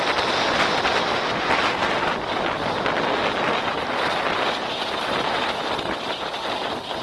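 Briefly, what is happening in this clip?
Wind rushing over the microphone of a mountain bike riding fast down a gravel track, with the crunch and rattle of tyres and bike over loose stones.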